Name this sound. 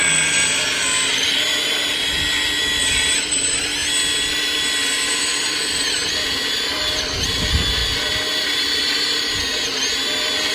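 hydraulic pump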